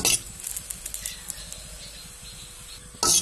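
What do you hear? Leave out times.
A spatula scrapes and taps against a pan while whole green chillies are turned as they roast.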